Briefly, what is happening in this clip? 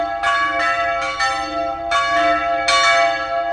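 Full peal of two bronze church bells cast by Grassmayr, tuned to C-sharp and E, ringing together.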